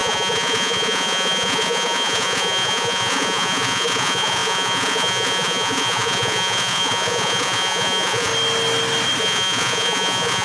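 Upright vacuum cleaner running steadily: a loud, even motor whine over the rush of air.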